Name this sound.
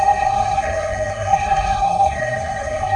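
crossing alarm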